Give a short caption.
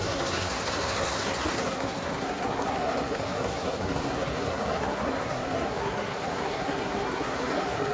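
Automatic car wash's spinning cloth brushes and water spray working over the car, heard from inside the cabin.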